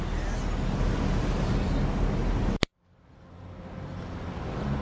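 A car driving, steady engine and road noise that cuts off abruptly about three seconds in; a quieter low hum then fades in and grows louder.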